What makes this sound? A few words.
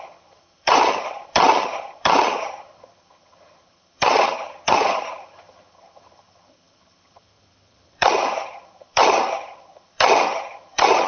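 pistol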